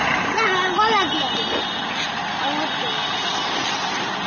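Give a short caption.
Steady rushing outdoor background noise.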